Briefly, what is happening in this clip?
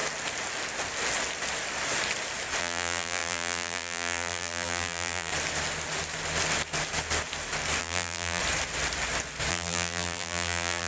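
Steady rain falling on wet pavement, a dense even hiss made of countless small drop splashes.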